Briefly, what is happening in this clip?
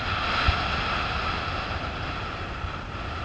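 Wind of paraglider flight rushing over the camera microphone: low buffeting with a steady high whistle, swelling and easing a few times.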